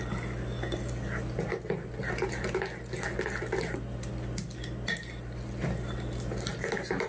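A metal spoon stirring thick flour-and-water batter in a glass bowl, clinking and scraping against the glass in quick, irregular strokes as the lumps are worked out. A steady low hum runs underneath.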